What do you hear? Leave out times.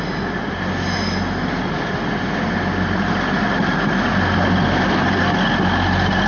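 Grand Central Class 180 diesel multiple unit running over the pointwork past the camera: underfloor diesel engines droning, wheels on the rails with high wheel squeal early on.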